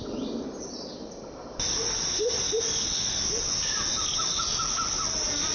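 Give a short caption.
Recorded calls of several forest bird species edited one after another.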